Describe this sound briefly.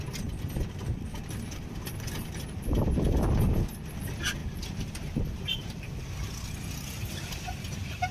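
Old open-sided jeep driving along, its engine running steadily with body rattles and clicks and wind noise through the open sides.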